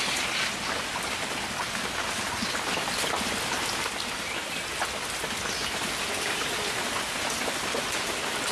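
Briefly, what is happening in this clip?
A steel cleaver cutting a broccoli omelette on a ceramic plate.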